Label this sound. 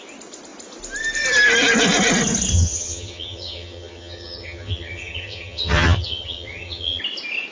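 horse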